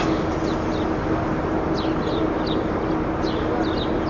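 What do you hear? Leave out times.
Small birds chirping over and over, each chirp short, high and falling in pitch, over a steady background hum.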